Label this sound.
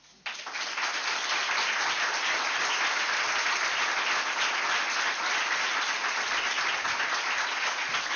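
audience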